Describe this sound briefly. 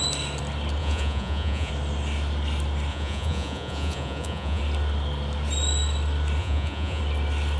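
A steady low hum with slow swells in level, like a machine running nearby.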